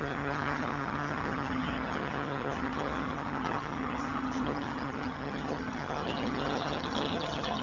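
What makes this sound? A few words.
outdoor ambience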